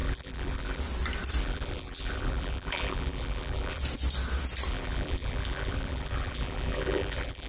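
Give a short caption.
Scattered faint clicks and light taps over a steady low hum.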